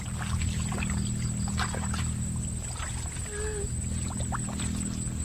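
Muddy shallow water sloshing and splashing in small, scattered bursts as hands and legs move through it, over a steady low hum.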